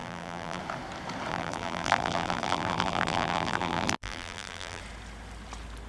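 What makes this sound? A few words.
waves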